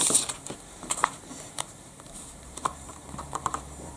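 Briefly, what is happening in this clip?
A page of a paperback picture book being turned by hand.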